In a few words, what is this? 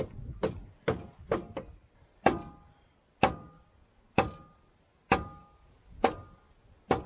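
wood block impacts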